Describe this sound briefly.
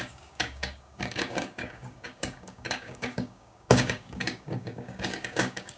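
Plastic K'nex rods and connectors clicking and snapping together as they are handled and fitted, with irregular clicks and rattles throughout and a few sharper snaps.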